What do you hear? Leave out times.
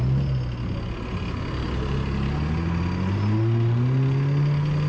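A road vehicle's engine running.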